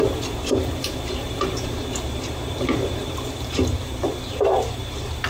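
Wooden spoon stirring rice and water in a pot, making faint, irregular knocks against the pot.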